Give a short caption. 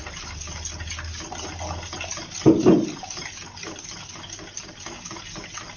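Two raw eggs being beaten with a fork in a bowl: rapid, steady clicking of the fork against the bowl with the egg sloshing.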